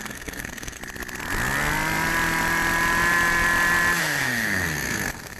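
Yanmar two-stroke brush cutter engine running at idle, revved up once to a high steady whine for a couple of seconds, then let back down to idle.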